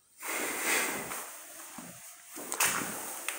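Soft rustling, breathy noise with a couple of light clicks about two and a half seconds in, after a brief moment of dead quiet at the start.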